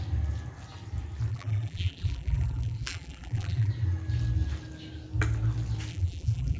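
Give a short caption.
Metal spoon and fork tossing spaghetti through sauce in a glass baking dish: soft wet stirring with a few sharp clinks of metal against the glass.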